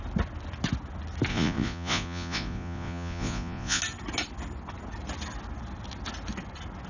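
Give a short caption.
Scattered sharp clicks and knocks of foundry tools handled at a crucible of molten cast iron.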